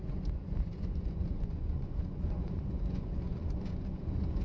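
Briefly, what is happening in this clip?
Cabin noise inside an Airbus A320 rolling on the ground after landing: a steady low rumble of the engines and the wheels on the tarmac.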